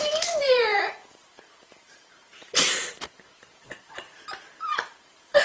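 Domestic cat trapped in a hoodie sleeve meowing: one long drawn-out meow whose pitch slides down at its end, followed about two and a half seconds in by a short breathy noise and a few faint ticks.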